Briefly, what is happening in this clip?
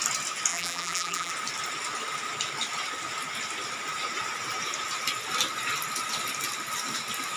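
Steady rain falling, with many small drops ticking on surfaces, and a thin steady high tone alongside.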